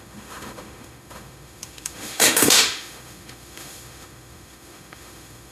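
Metal crescent wrench clinking and clattering against the bidet's water-line fitting for about half a second, a little over halfway through, as it is set on the nut to tighten it.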